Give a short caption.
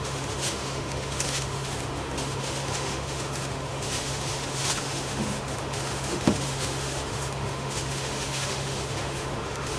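A block of set jelly being grated by hand on a plastic grater blade: repeated soft rasping strokes, with the rustle of a plastic glove.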